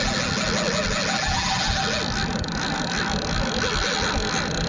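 Boat engine running steadily under a constant hiss.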